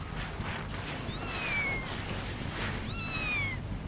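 Cats meowing: two drawn-out meows, each falling in pitch, one about a second in and another about three seconds in.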